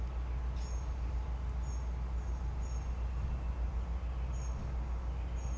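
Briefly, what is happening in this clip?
Backyard ambience.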